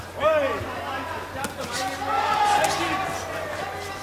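Kickboxing bout in a ring: voices shouting from the crowd and corners, with a few sharp thuds from the ring as the fighters exchange.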